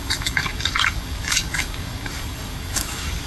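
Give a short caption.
Small plastic pieces clicking and tapping as miniature toys and their tiny packages are handled and set into a miniature plastic shopping cart.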